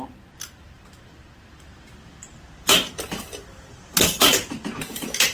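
Irregular sharp mechanical clicks and knocks from a single-needle industrial lockstitch sewing machine being worked by hand, starting about two and a half seconds in and coming in two clusters.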